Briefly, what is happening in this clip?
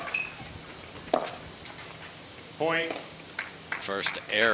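Pickleball paddles striking the hard plastic ball in a rally.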